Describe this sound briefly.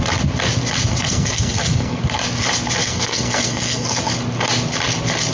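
Twist-top bottle pepper grinder being turned hard over a bowl.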